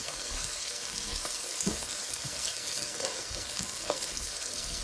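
Two beef steaks frying in hot butter in a porcelain-enamelled pan: a steady sizzling hiss with scattered small pops and crackles.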